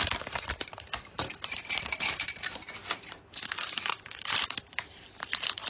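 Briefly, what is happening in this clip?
Clear plastic packaging bags crinkling and rustling as hands open them and pull them off small plastic toys: a dense run of crackles with a few brief pauses.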